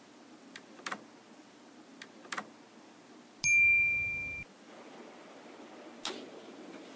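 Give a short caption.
Small metal magnetic balls clicking and rattling as they are snapped together by hand, in irregular clusters of sharp clicks with quiet gaps between.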